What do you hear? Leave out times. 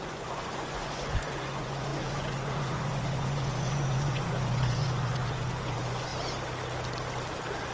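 Shallow mountain creek running over a cobble and gravel bed, a steady wash of water.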